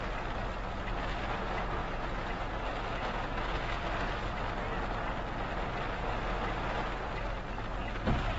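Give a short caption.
Rain pattering steadily on a car's windshield and body, heard from inside the moving car over a low engine and road hum.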